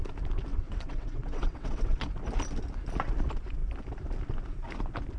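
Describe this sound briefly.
Mountain bike riding over a rocky dirt trail: a constant low rumble with frequent irregular clicks and clatters from the bike jolting over stones.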